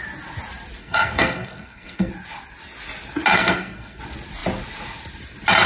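Kitchen utensils clinking and knocking against dishes: about six short, sharp knocks spread out with quiet between, the loudest about halfway through.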